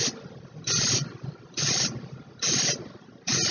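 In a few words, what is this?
spray paint can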